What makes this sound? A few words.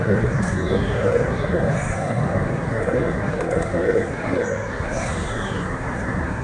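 pigeon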